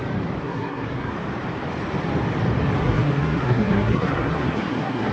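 CC 206 diesel-electric locomotive running steadily with a low rumble as it moves slowly along the station tracks with its coaches during shunting.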